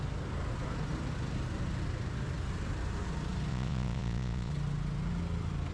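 Suzuki Raider 150 motorcycle engine idling steadily, its low note growing a little louder about three and a half seconds in.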